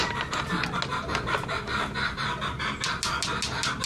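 Small hand-held stones clicking against each other: a couple of single clicks, then a quick run of about seven clicks about three seconds in.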